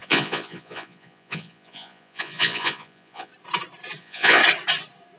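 Plastic clicks and knocks from handling an Acer Aspire laptop's case as it is lifted and turned over, irregular, with the loudest knocks about four and a half seconds in.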